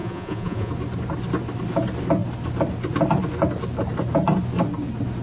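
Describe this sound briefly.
Irregular light clicks and scrapes of a small screwdriver working a terminal-block screw, clamping a thin wire into the terminal.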